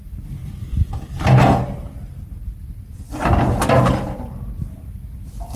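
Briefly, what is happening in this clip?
A baboon tipping over and handling a rubbish bin.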